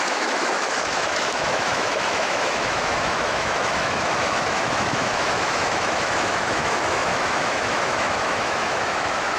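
Small sea waves breaking and washing through shallow water, a steady rushing surf.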